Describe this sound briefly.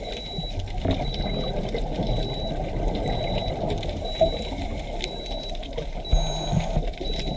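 Scuba diver breathing through a regulator underwater.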